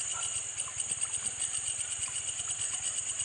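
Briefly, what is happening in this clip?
Chorus of night insects, a steady high trilling at two pitches, with faint scattered clicks and rustles from a fishing net being handled.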